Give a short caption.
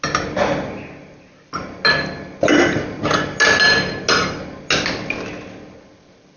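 A large aluminium ladle clinking and knocking against ceramic bowls while pig's blood is stirred and ladled.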